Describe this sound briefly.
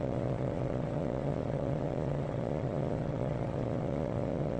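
Cirrus SR20's piston engine and propeller running steadily at climb power, heard close up from outside the cabin.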